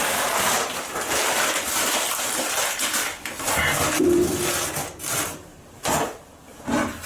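Newspaper being torn and crumpled by hand and pushed into the firebox of a wood-burning sauna stove: a dense crackling rustle for about five seconds. It then stops, leaving a couple of soft knocks.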